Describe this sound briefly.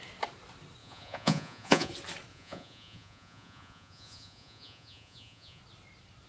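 Handling noise from refuelling a chainsaw.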